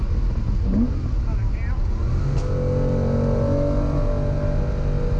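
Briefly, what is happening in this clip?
Car engine heard from inside the cabin, climbing in pitch under acceleration and dropping at each gear change, several times over, above a steady low road rumble.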